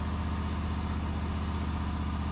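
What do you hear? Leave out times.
Wood-Mizer LT40 portable bandsaw mill running steadily while its band blade saws through a tamarack (larch) log. There are a few faint knocks along the way.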